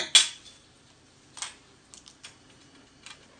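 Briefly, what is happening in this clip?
Small plastic toys and lids clicking and clattering against a glass tabletop and a plastic tub as a budgerigar handles them. The clinks come in scattered clusters.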